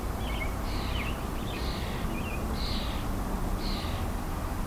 Soundscapes > Nature
Evening birds relaxation 2
Calm birds singing in the late afternoon. Recorded on a iPhone 14 Pro Max with a TX wireless mic
ASMR, birds, calm, relax, Relaxation